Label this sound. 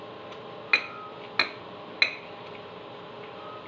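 spoon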